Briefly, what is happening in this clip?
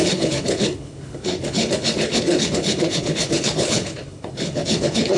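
A hand wood rasp scraping along the edges of carved ivy wood, taking off the sharp edges in fast, dense strokes.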